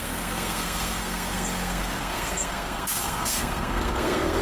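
Street traffic: a heavy road vehicle's engine rumbles steadily and grows louder near the end. Two short hisses come about three seconds in.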